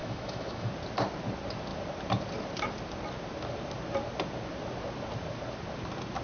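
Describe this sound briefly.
Small irregular clicks and ticks of a precision screwdriver and fingers handling the screws and metal side bracket of a laptop screen panel.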